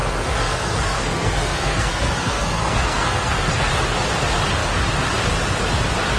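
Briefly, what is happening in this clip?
Jet engine of a jet-powered pickup truck running with flames blasting from its exhaust stacks, a loud, steady rush of noise.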